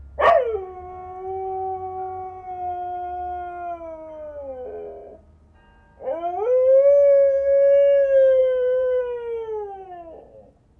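A dog howling: two long howls, the first jumping in high, dropping and holding, then sagging at its end, the second rising, holding and sliding down as it fades. A third howl starts near the end.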